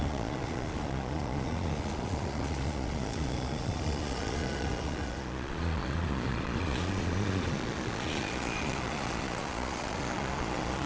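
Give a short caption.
Steady low rumble of road traffic going past.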